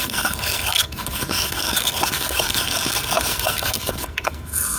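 Bow drill being worked by hand: the bow string saws back and forth, spinning a wooden spindle against a wooden fireboard, giving irregular scratchy rubbing with a few short squeaks.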